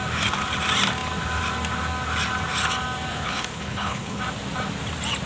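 Small RC crawler trucks' electric motors and gearboxes whining steadily as they crawl over rocky dirt, with a few sharp high-pitched sounds near the end.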